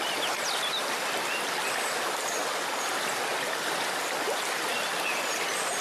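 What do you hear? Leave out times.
Steady rush of running water, with short high bird chirps scattered throughout.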